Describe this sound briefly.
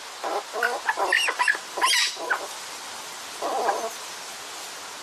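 Domestic hens clucking in short bursts of calls.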